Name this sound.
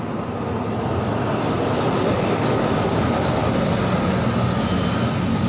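engine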